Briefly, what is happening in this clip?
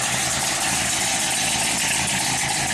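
454 cubic inch big-block Chevy V8 of a 1957 Chevrolet Bel Air, exhausting through headers and a full 4-inch exhaust, running steadily as the car drives off at low speed.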